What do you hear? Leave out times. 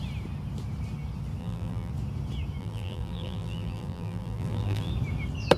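Small songbirds chirping and calling over a low rumble.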